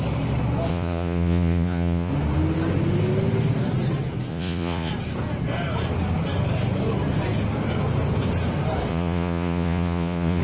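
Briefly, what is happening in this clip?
Tatsa Puma D12F city bus with a front-mounted six-cylinder diesel engine and a manual gearbox.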